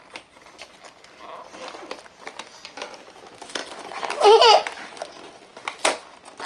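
Cardboard toy box with a plastic window being handled and pulled at to get it open: scattered crinkles, crackles and clicks of packaging. A short child's vocal sound about four seconds in is the loudest moment.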